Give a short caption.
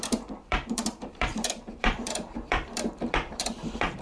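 Socket ratchet clicking as it winds up a jack to raise the tank off the bench.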